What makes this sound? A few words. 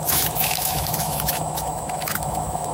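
slime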